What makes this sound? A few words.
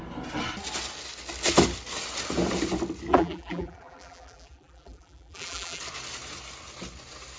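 plastic bag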